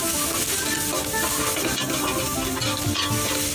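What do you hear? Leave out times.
Squid and shrimp sizzling on a flat griddle while a metal spatula scrapes and taps across it, stirring them together with chili paste. The frying hiss is steady, broken by frequent sharp clicks of the spatula.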